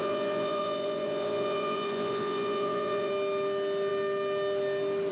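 The spindle of an automatic tool-change nesting CNC router running with a steady, unchanging whine while it carves grooves into an MDF door panel, with a hiss of cutting underneath.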